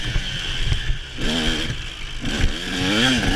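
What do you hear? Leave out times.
Dirt bike engine being ridden hard, its pitch climbing and dropping over and over as the throttle is opened and closed.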